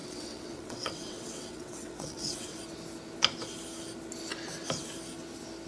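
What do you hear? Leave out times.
A straight razor being honed on a wet 1K whetstone with slurry: soft, repeated swishing strokes of steel rubbing over the stone.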